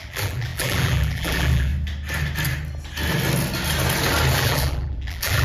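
Battery-powered toy excavator's small electric motor and plastic gearbox whirring as it drives. It starts up just after the beginning and dips briefly twice along the way.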